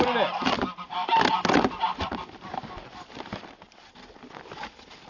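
Geese honking loudly for the first couple of seconds, then the quieter rustle and taps of a cardboard box being opened and its contents handled.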